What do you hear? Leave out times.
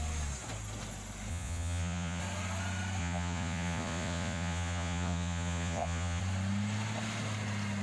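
Caterpillar wheel loader's diesel engine working hard under load as it shoves and drags a large log, its pitch rising and falling.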